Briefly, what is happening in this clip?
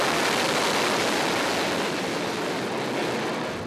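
Rocket launch.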